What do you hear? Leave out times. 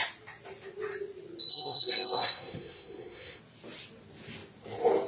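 Induction cooktop beeping as it is switched on to heat the pan.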